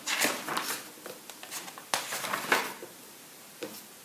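Paper pages of a large bound book being turned by hand: two soft rustling swishes, the first about half a second in and the second about two seconds in.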